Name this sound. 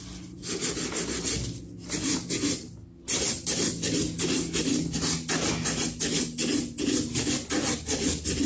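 nail file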